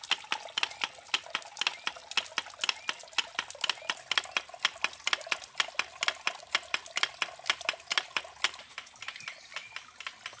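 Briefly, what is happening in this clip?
Water pouring from a bamboo pipe and splashing steadily into a small stone-lined pool.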